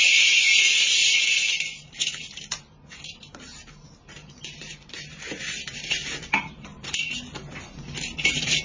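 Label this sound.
wok stirring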